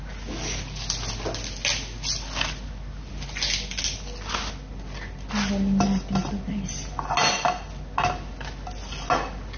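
Rustling and scattered sharp clicks and knocks from an ear of fresh corn being stripped of its silk and handled over a glass baking dish. The loudest knock comes about two-thirds of the way through.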